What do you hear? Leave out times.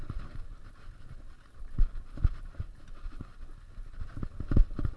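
Mountain bike ridden over a bumpy dirt trail: a rough rumble from the tyres, with frequent irregular knocks and rattles as the bike hits bumps.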